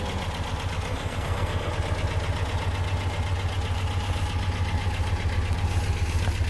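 Fiat 125p's 1.3-litre four-cylinder engine idling steadily with an even low pulse, with a few short clicks near the end.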